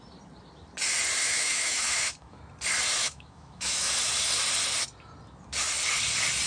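Aerosol cleaner sprayed onto a motorcycle's rear brake caliper in four bursts of hissing: one of about a second, a short half-second squirt, another of just over a second, then a longer burst starting about five and a half seconds in.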